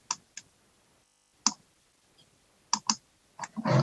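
Several brief, faint clicks of a computer mouse over near silence, as an on-screen eraser is selected and used, with two clicks close together about three seconds in.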